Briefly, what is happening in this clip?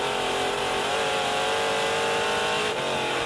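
358 dirt modified's V8 engine at racing speed, heard from inside the cockpit.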